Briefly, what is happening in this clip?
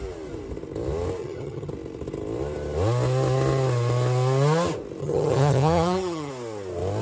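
Two-stroke chainsaw idling.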